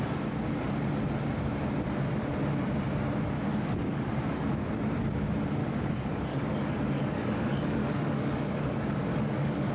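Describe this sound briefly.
Double-deck electric passenger train at a station platform, running with a loud, steady mechanical hum and low drone.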